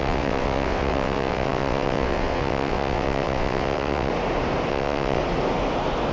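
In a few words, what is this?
weir water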